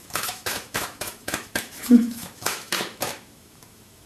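A deck of oracle cards being shuffled by hand: a quick run of light card clicks and slaps, several a second, that stops about three and a half seconds in.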